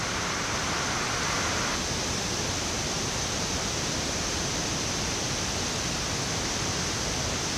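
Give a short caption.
Steady rushing noise of a Boeing 787 flight deck in cruise, with a thin high hiss on top and no change in level.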